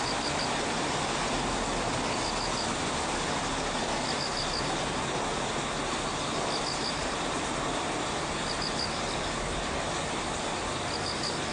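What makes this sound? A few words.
electric locomotive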